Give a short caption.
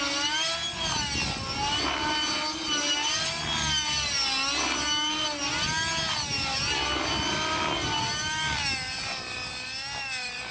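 Radio-controlled model helicopter flying aerobatics.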